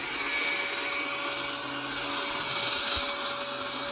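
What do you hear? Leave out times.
ILIFE A11 robotic vacuum cleaner running: a steady motor whir with a high hiss.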